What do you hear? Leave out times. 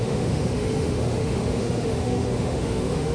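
Heavy harvest machinery running steadily at constant speed: a diesel engine drone with a steady hum that does not change.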